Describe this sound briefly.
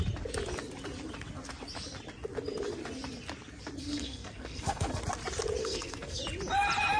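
Several domestic pigeons cooing over and over in low, wavering calls.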